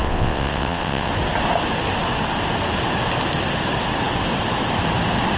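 Steady, even hiss of outdoor background noise, with a faint click a little before one and a half seconds in.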